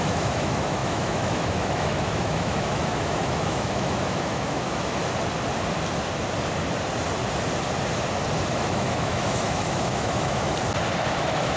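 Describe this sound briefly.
Ocean surf breaking and washing: a steady, continuous rush of water noise with no distinct single impacts.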